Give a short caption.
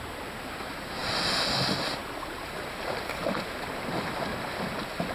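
A canoe being pushed off a sand beach into a lake.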